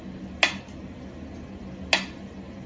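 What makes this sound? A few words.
metronome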